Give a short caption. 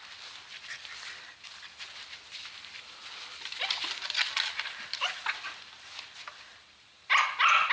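Husky puppy yipping excitedly at a barn hunt rat tube, a quick run of about five high yips late on and one more just after, with softer rustling in the straw before that.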